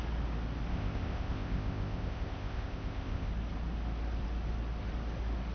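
Small outboard motor running steadily as it drives a dinghy along, with wind rumbling on the microphone.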